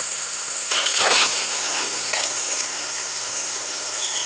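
Steady high-pitched chorus of insects. About half a second in it drops to a quieter, steady hiss, with a couple of faint knocks soon after.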